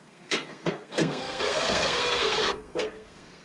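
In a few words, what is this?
power drill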